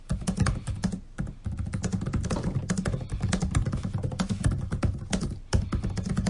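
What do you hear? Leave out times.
Fast typing on a laptop keyboard.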